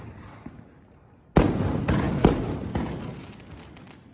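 Fireworks going off: a sharp bang about a second in, then a crackle that dies away over a couple of seconds, with a second crack soon after the bang.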